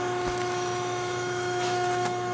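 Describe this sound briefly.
The hydraulic pump motor of a Neff 5-ton C-frame hydraulic press running, a steady hum with a whine at one pitch and the octave above.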